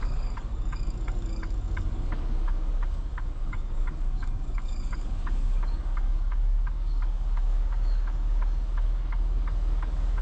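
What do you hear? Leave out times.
Semi-truck diesel engine running, heard inside the cab as the tractor-trailer moves slowly through a lot: a steady low rumble with road and cab noise.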